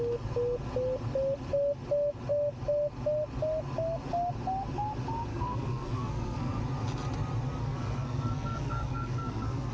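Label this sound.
variometer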